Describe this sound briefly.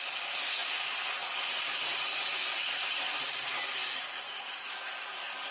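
Metro train running.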